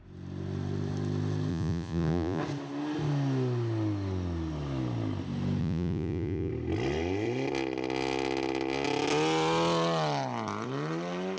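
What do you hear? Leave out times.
Volkswagen Golf 7 R's turbocharged 2.0-litre four-cylinder, Stage 2 tuned with a fully decatted Armytrix exhaust, loud, revving up and dropping back over and over as the car accelerates and lifts off on wet pavement.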